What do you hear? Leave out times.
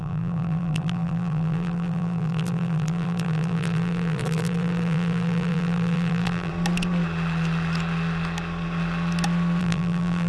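Boat outboard motor running steadily at cruising speed.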